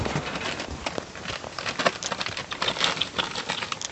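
Newspaper rustling and crinkling under Zuchon puppies as they scramble and wrestle on it, many small irregular crackles.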